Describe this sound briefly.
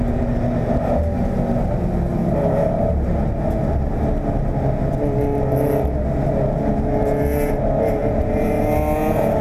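Toyota 86's 2.0-litre flat-four engine heard from inside the cabin at racing speed, its pitch climbing and falling again and again as it is driven hard through the gears, over constant road and wind noise.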